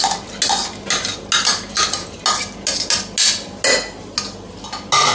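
A steel spoon scraping and knocking split chickpeas (chana dal) out of a bowl into a metal pressure cooker: a dozen or so quick scrapes and clinks, about two a second, the loudest one about four and a half seconds in.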